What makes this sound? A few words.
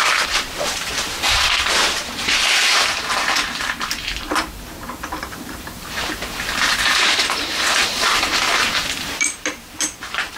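drill press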